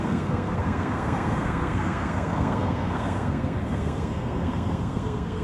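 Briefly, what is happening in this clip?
Steady low rumble of a boat's engine over water, mixed with wind noise.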